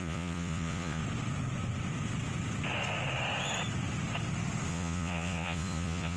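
Many small motorcycle and scooter engines idling and running together in a stopped crowd of riders, a steady low drone. A higher, buzzy blast lasts about a second about three seconds in, with shorter ones near the end.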